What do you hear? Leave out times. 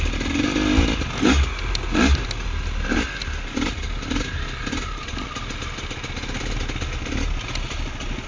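Dirt bike engine running at low revs, with scattered clicks and knocks.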